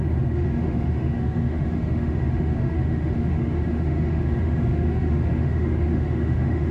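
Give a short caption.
Cabin noise inside a Boeing 737-800 in flight: its CFM56-7B turbofan engines and the airflow make a steady low roar, with faint steady whining tones above it.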